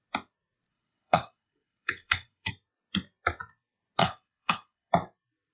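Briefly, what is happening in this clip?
Computer keyboard keystrokes: single key presses and short quick runs of typing.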